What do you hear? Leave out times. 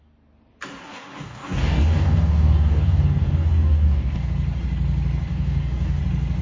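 Harley-Davidson V-twin motorcycle engine being started.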